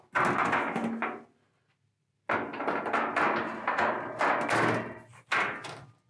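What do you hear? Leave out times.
Metal shelves being lifted and set onto the cantilever arms of a shelving frame: clanks and thunks in four bursts.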